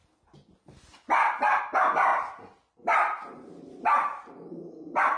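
A young small white dog barking in a string of sharp, loud barks, several in quick pairs, starting about a second in, with a low rumble between barks in the second half. It is nervous barking at other dogs, which the trainer puts down to insecurity.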